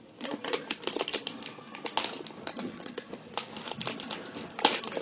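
Gift wrapping paper being torn and crumpled by hand: a run of irregular crackles and rips, the loudest about four and a half seconds in.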